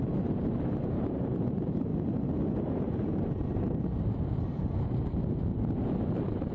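Wind rushing over the microphone in paraglider flight: a loud, steady rumble of airflow with no engine tone, easing briefly near the end.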